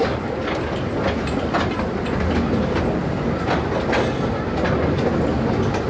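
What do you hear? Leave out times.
Taipingshan Bong Bong narrow-gauge forest train running along its track, heard from on board: a steady low rumble of the running train with frequent irregular clicks and clacks of the wheels on the rails.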